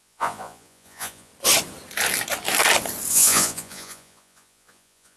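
A run of short rustling, scraping noises, several in quick succession over about four seconds, then stopping.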